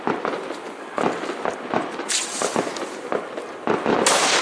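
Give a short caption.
A dense, continuous barrage of firecrackers and fireworks going off, many overlapping bangs and crackles near and far.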